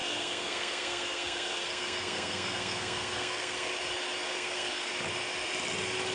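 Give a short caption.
Electric hand mixer running steadily, its beaters whipping margarine, sugar and eggs into a creamy batter.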